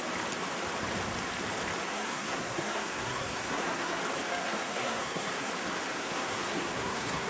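Small mountain stream running steadily beneath a log footbridge, a constant rush of water.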